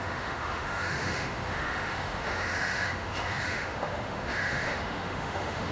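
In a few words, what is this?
crow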